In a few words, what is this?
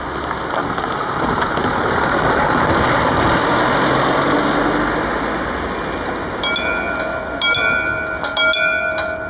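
crossing bell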